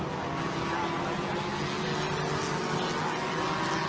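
Engines of a pack of small classic saloon race cars running hard together as the field passes, several engine notes overlapping, one slowly rising in pitch.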